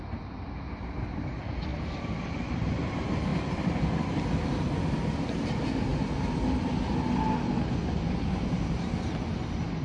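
SEPTA Silverliner IV electric commuter train passing close by, its wheels and running gear rumbling on the rails. The rumble grows louder about three seconds in as the cars go by.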